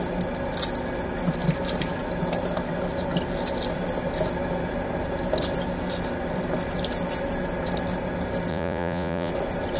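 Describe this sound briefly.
Thin stream of cold tap water running steadily into a stainless steel sink, with small scattered clicks of eggshell being peeled off a hard-boiled egg under the stream.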